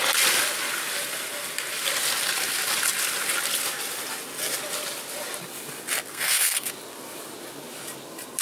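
Boots crunching through snow, then a sharp metallic click with a brief ring, followed by a couple of quicker clicks near the end: a folding saw's blade being swung open and locked.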